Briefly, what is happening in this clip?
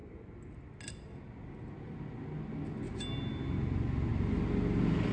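Hero Splendor Plus clutch parts clink as they are handled and fitted by hand.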